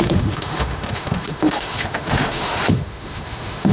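Irregular clicks, knocks and light rattles as a small freshwater drum is landed and handled on a wooden dock with fishing tackle, a few of the knocks heavier, with a dull thud.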